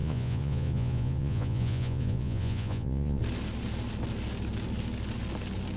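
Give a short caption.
Heavy rain beating on a moving car's windshield and body, over the steady low drone of the car on the road; the drone shifts in pitch several times.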